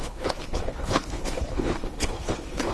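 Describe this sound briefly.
Close-up crunching and chewing of shaved ice, a dense, uneven run of crisp crunches, with the spoon scooping through the ice in the bowl.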